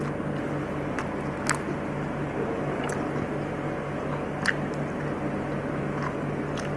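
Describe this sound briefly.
Close-up chewing and wet mouth sounds of someone eating a soft mix of rice, macaroni and lentils by hand: scattered small clicks and smacks over a steady low hum.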